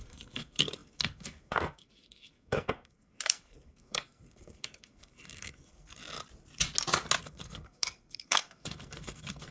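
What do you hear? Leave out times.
Cylindrical Headway LiFePO4 cells being twisted and worked out of tight plastic cell holders by hand, with plastic scraping and creaking. Irregular sharp clicks and knocks come as cells pop free and are set down on a stone countertop.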